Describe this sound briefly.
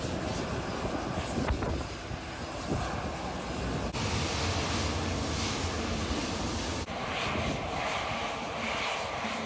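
Airliner engines running across an airfield, in a series of short cuts.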